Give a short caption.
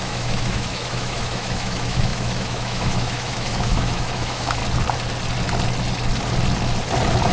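Water running steadily from a kitchen tap.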